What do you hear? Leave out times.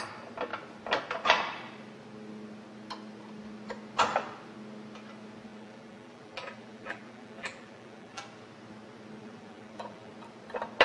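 Metal clanks, knocks and rattles as a steel drill stem guide clamp is fitted around a drill stem on a drill rig mast and pinned in place. The knocks come irregularly in small clusters, with quieter gaps between.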